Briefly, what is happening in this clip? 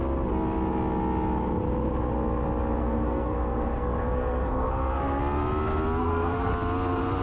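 Yamaha R1's inline-four engine running hard on track, heard from the bike, with rushing noise underneath.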